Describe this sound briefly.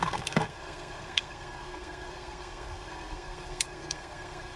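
Metal hand tools, a small wrench and pliers, clicking and knocking against a small plastic fuel pump as it is turned over and worked on. There are a few sharp clicks.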